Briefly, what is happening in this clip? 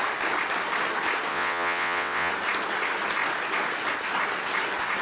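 A roomful of people applauding steadily, many hands clapping at once.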